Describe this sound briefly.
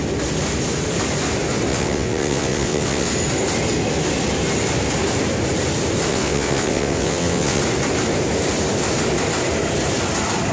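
New York subway trains of R143 cars running on an elevated track, steel wheels on rail making a loud, steady rumble and clatter.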